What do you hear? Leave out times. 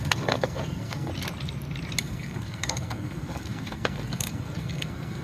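Cats crunching dry kibble: many irregular sharp crunches and clicks, over a steady low hum.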